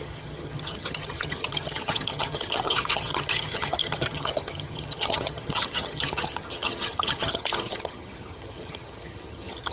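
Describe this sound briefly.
A dog eating from a stainless steel tray: quick, irregular chewing and licking clicks.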